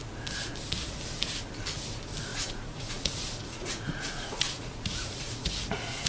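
Playing cards being slid and pushed across a cloth-covered table by several hands at once: a faint, steady rubbing and swishing with many small taps and clicks as cards are moved into place.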